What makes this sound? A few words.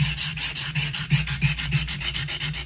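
knife sharpening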